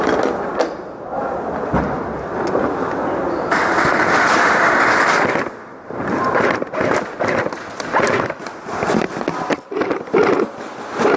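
Scattered sharp pops of airsoft guns firing, over rustling and handling noise from a moving player. About three seconds in there is a steady hiss that lasts under two seconds.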